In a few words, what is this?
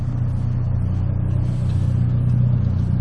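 traffic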